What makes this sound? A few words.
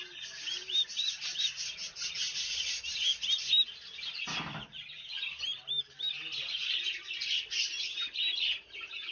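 turkey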